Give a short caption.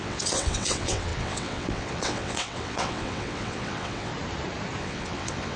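Scattered sharp clicks and knocks as wood is shifted with tongs in a wood fire in a steel barbecue grill.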